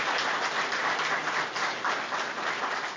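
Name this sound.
audience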